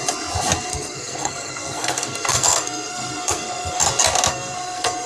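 Electric iron pushed back and forth over fabric: faint, irregular swishing and scraping strokes.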